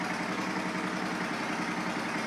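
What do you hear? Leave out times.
Suzuki Boulevard M50's 805 cc V-twin, fitted with aftermarket Cobra exhaust pipes, started on the electric starter.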